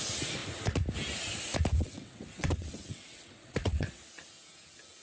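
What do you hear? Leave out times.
An F50 pneumatic brad nailer fires about eight sharp shots, some in quick pairs, driving brads through thin pine strips into a pine board.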